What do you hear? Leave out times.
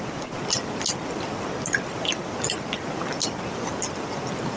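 Eating sounds.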